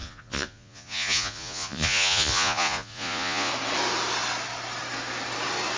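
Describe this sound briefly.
Unboxing handling noise: cardboard flaps, tape and crinkly packing plastic rustled and torn as a shipping box is opened and the boxed blender is lifted out.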